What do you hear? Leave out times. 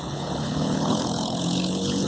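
Traxxas TRX-4 RC crawler's brushed electric motor and geared drivetrain whining as it creeps along a wooden plank. The pitch rises and falls with the throttle.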